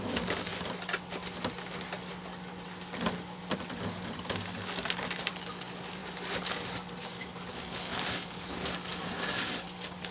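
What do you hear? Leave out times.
Aspen wood shavings being shaken out of a plastic bag into a glass tank.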